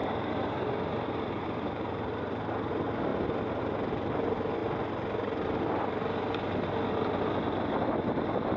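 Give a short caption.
Stels 800 quad bike's engine running steadily while under way.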